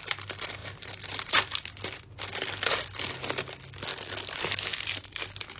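Clear plastic sleeve crinkling and crackling as paintbrushes are pulled out of it, in irregular bursts, two of them louder in the first half.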